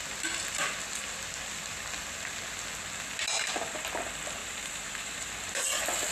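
Chapathi noodles and vegetables sizzling in a metal pan while a metal spatula stirs them, scraping against the pan now and then: a couple of light scrapes early, louder clatters about three and a half seconds in and again near six seconds.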